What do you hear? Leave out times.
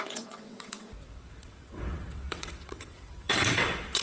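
Clear jelly slime being squeezed by hands and pressed out of a plastic tub: a scattered run of sharp sticky pops and clicks with short squelching smears between them.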